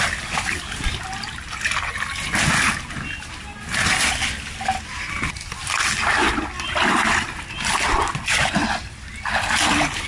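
Shallow pond water splashing and sloshing in repeated irregular surges as a bamboo-framed push net is shoved through water and weed and lifted, with water trickling back out through the mesh.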